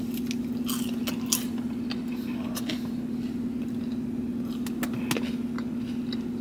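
A person chewing and biting food with soft crunches and small mouth clicks, over a steady low hum.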